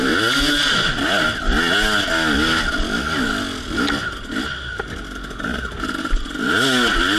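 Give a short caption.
250 cc two-stroke enduro motorcycle engine revving up and down over and over, its pitch climbing and dropping with the throttle as the bike is ridden.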